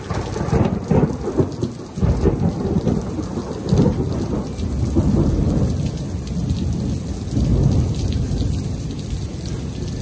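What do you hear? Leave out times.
A long roll of thunder over steady rain.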